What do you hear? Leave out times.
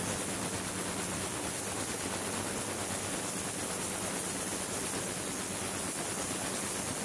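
Ultrasonic tank running with its transducers driving the water: a steady cavitation hiss with a thin high-pitched whine held above it and a faint low hum.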